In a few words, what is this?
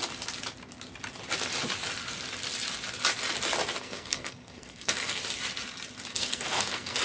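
card pack wrapper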